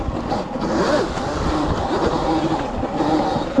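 Sur-Ron electric dirt bike running on a 72 V setup, its motor whine rising and falling in pitch with the throttle, over a steady rush of noise as the bike pushes through wet ferns and bushes.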